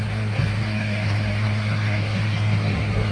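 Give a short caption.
International Harvester 184 compact tractor's four-cylinder gasoline engine running steadily under way.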